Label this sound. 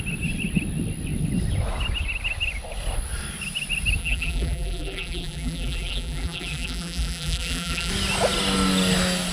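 wind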